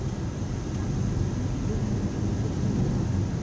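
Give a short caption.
Car cabin noise while driving slowly in city traffic.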